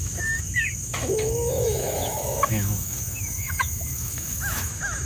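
Young chickens peeping and chirping in short calls that slide in pitch, with one longer, rough, wavering call about half a second in and a quick run of falling chirps near the end.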